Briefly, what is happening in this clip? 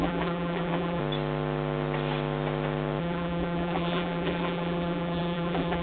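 Steady electrical hum with many overtones.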